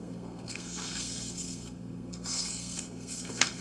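Cardboard being handled and folded over on a table, rubbing and scraping in two passes of about a second each, with a couple of light clicks near the end.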